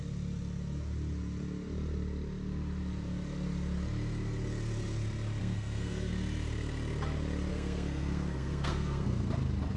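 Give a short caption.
Honda Recon 250 ATV's single-cylinder engine running as the four-wheeler is ridden around, its engine note shifting up and down with the throttle.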